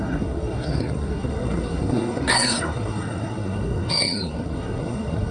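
Gulls calling: a faint call about half a second in, then two louder falling cries about a second and a half apart, the first the loudest, over a steady rush of wind and surf.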